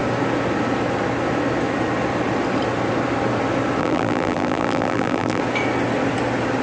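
Steady drone of running pump-room machinery (electric motors and pumps) with a constant hum, with a few faint clicks of wrenches on the pump's flange bolts about two-thirds of the way in.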